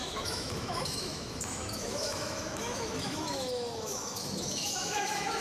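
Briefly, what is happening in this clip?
Basketball game in a sports hall: the ball bouncing on the court floor in repeated thuds as it is dribbled, with players' voices calling out, all echoing in the large gym.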